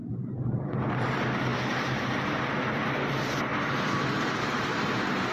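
Plastic agglomerator running, its rotor churning a charge of HDPE fishing-net scrap, with a steady low motor hum. About half a second in, a loud, steady, rushing noise rises over the hum and holds.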